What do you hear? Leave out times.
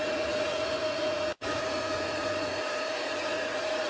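Vax carpet cleaner running with its hose hand tool on stair carpet: a steady motor-and-suction whine with one strong pitched hum.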